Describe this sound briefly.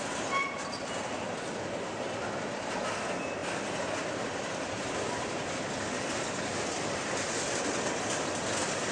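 Freight train cars (covered hoppers and a tank car) rolling past close by: a steady rumble and rattle of steel wheels on the rails.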